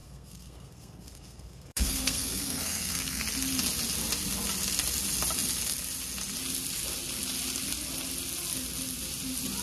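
Pork belly, shrimp and abalone sizzling on a hot tabletop griddle, a steady loud sizzle. It starts abruptly about one and a half seconds in, after a quieter stretch.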